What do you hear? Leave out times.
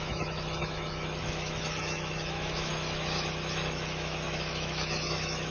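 Powered sheep-shearing machines running steadily as the shearers cut through fleece: a constant motor hum with several steady tones over a dense buzz.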